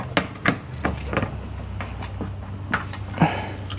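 Irregular sharp clicks and knocks of a hand tool working at the plastic mud guard and its fasteners under a Jeep's front bumper, over a steady low hum.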